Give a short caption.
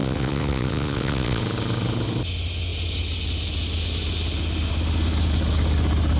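Motorcycles riding past one after another through a bend, their engines revving, with the engine note rising and falling as they pass.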